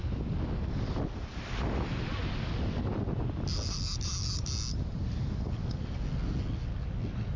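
Strong wind buffeting the microphone in a steady low rumble, with surf behind it. About halfway through come three short, high-pitched rasping bursts.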